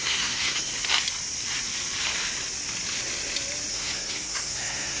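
Meat sizzling steadily on a hot barbecue grill, with a few sharp clicks of metal tongs against the grill plate.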